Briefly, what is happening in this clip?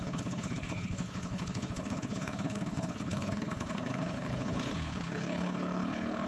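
Small single-cylinder go-kart engine with a freshly installed 308 drag-racing cam, running steadily and loud through an open, unmuffled exhaust pipe shortly after a cold start.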